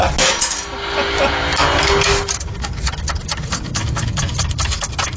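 Metal clatter of steel parts and tooling on a 20-ton hydraulic shop press. There is one sharp clank less than half a second in, then a fast, even run of light clicks over the second half.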